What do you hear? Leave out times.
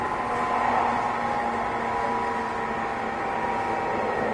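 Tokyu 9000 series electric train heard from inside a motor car while running between stations: steady wheel and track rumble.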